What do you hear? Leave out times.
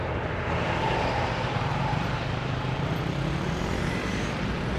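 Yamaha scooter's small single-cylinder engine running as the rider pulls away and cruises, with a steady low hum.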